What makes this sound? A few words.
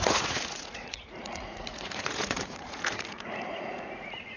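rustling, birds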